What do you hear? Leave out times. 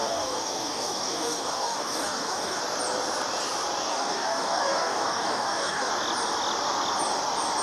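Steady chorus of crickets and other insects, over the low rumble of freight cars rolling by on the track.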